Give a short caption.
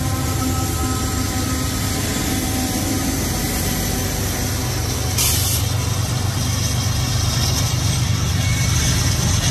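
Union Pacific diesel-electric freight locomotives passing close by, with a loud, steady low engine rumble.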